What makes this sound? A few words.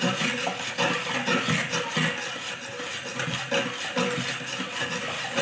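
whisk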